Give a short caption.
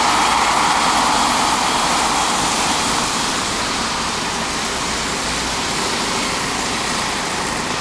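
Tram door warning signal.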